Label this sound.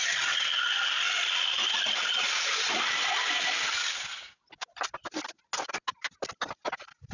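jigsaw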